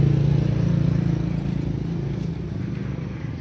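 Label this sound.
vehicle engine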